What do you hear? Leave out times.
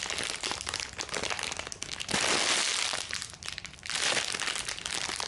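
Clear plastic packaging bag crinkling as a jumbo foam cake squishy is squeezed and crushed inside it by hand.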